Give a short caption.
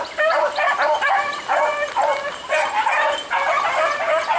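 A pack of beagles in full cry on a rabbit's track.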